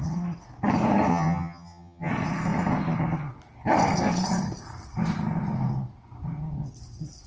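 Vizslas play-growling while tugging a plush toy. The growls come one after another, each about a second long with short pauses between them; the loudest is about four seconds in, and they get shorter and fainter towards the end.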